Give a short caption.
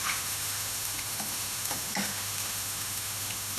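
Diced tempeh frying in hot oil in a wok: a steady sizzle, with a spatula ticking and scraping against the pan now and then as it is stirred.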